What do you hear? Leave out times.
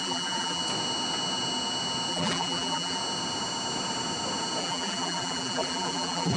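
R42 subway car standing at an elevated station.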